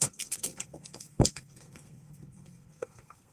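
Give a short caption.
Metal hand tools clicking and clinking against engine parts while bolts and connectors are worked loose, in scattered short strokes.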